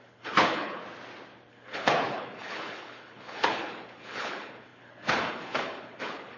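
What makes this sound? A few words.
clay bags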